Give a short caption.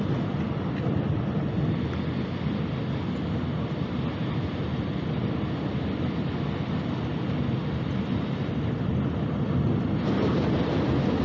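Steady running noise of a Shinkansen bullet train at speed, heard inside the carriage: a dense rumble of wheels and rushing air.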